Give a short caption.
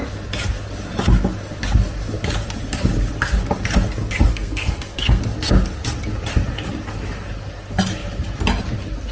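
Cookware and utensils clinking and knocking, with many separate clinks, as a curry is cooked.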